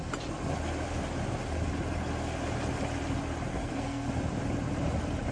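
Motorboat engine running steadily, a low even hum with a steady hiss over it, while the boat trolls.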